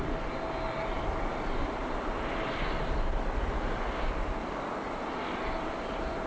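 Boeing 777's twin jet engines running as the airliner taxis: a steady deep rumble with a thin whine, easing off a little over the last couple of seconds.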